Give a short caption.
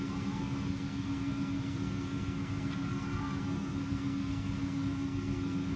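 Jet airliner cabin noise while taxiing: the engines at taxi power make a steady low rumble with a constant hum over it.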